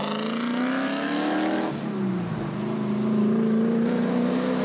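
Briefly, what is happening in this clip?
Porsche 928's V8 accelerating away.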